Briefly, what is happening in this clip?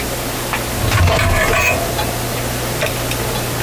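Tools and small parts being set down and picked up on a workbench: a few light clicks and knocks.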